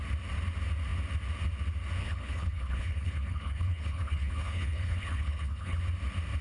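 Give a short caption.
A motorcycle riding steadily along a road at speed: a constant low rumble with road noise, with no sharp changes.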